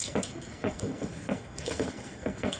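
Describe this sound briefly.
Eating sounds from people eating rice and curry by hand.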